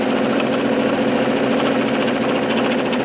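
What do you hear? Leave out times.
Brother computerized embroidery machine starting to stitch. A few separate needle strokes come first.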